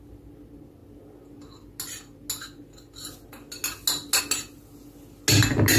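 A spoon scraping chopped herbs off a plate into a food-processor bowl, clinking against the plate and the bowl rim about ten times, then a louder clatter about five and a half seconds in.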